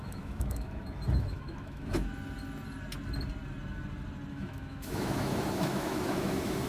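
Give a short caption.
Inside a kei van's cabin, the engine runs at low speed as the van creeps forward.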